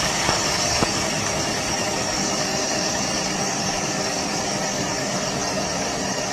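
Fidget spinner spinning flat on a tabletop, its ball bearing giving a faint, steady whir with a hiss, slowly easing off as it spins down.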